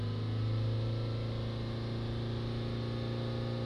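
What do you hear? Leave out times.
Ford Transit diesel engine running at steady raised revs, held up to bring the exhaust up to temperature while a newly fitted exhaust gas temperature sensor is checked.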